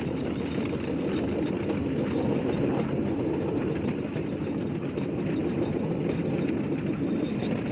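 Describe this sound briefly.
Bamboo train (norry) running along the rails, a loud steady rumble of its motor and wheels on the track. Late on it briefly goes quieter, between two sharp clicks.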